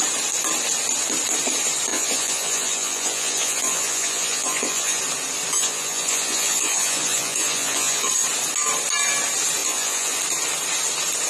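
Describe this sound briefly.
Chopped onions sizzling in hot oil in a metal kadhai over a high flame, with a steel ladle clinking and scraping against the pan in irregular strokes as they are stirred.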